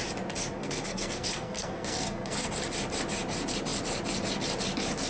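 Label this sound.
sandpaper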